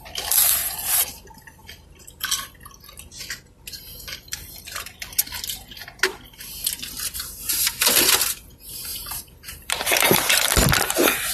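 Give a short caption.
Close-up crunching and chewing of tortilla chips dipped in queso, coming in bursts of crackling bites with quieter pauses of chewing between them.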